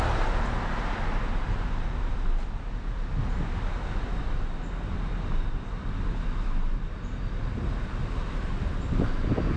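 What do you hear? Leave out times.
Road traffic passing alongside.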